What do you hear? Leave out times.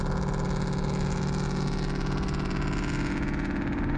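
Straight-piped Ford Mustang GT's 4.6-litre two-valve V8 droning loudly and steadily at highway cruise, heard from inside the car.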